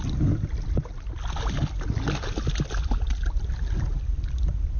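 Water splashing and sloshing in a shallow, rocky stream as a hooked fish thrashes at the surface and a person wades, in short irregular splashes. Wind buffets the microphone underneath.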